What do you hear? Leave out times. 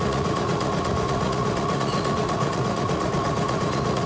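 CNY E900 computerized embroidery machine stitching a design: a fast, steady clatter of needle strokes as the hoop carriage shifts the fabric, with a steady high whine running under it.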